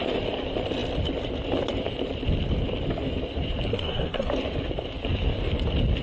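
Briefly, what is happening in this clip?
Yeti mountain bike ridden down a rocky, gravelly trail, heard from a chest-mounted camera: a continuous rumble of tyres on rock and gravel with the bike rattling.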